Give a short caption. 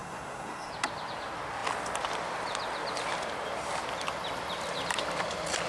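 Birds chirping in short trills over quiet outdoor ambience.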